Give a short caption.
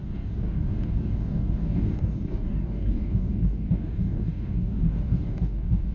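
Steady low rumble inside the cabin of a Boeing 737-800, its CFM56 engines and airframe heard from a window seat, with a few faint ticks.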